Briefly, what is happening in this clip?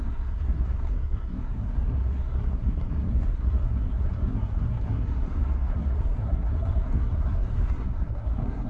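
Mercedes-Benz Citaro CNG city bus running: a steady idling hum with a constant whine while standing, a few sharp clicks and knocks.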